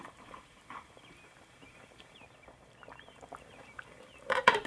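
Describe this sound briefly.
Soft squelching and scraping of a silicone spatula stirring thick meat stew in a stainless steel pan, with faint simmering.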